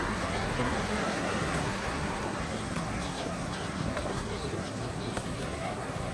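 Steady city background of traffic noise and distant voices, with small birds giving short, faint chirps from about halfway through.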